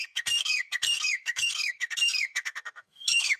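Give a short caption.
Francolin calling.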